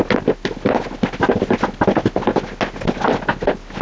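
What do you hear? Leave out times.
Hands kneading a soft yeast dough in a plastic bowl.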